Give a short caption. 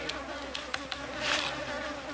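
A large knife slicing chili peppers on a wooden stump chopping block: sharp taps of the blade on the wood.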